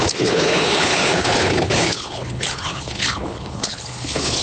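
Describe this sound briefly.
Gloved hands scraping and scooping thick, fluffy frost off the inside walls of a chest freezer, the ice crystals crunching and crackling.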